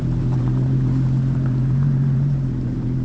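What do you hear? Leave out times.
Off-road SUV's engine running under load as it crawls up a rough dirt track, growing fainter as it climbs away, with the pitch rising briefly a few times as the throttle is worked over the ruts.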